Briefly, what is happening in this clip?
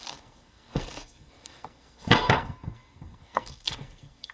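Kitchen food-prep sounds: a knife cutting on a cutting board and utensils knocking and scraping against metal bowls, an irregular string of sharp knocks and clicks.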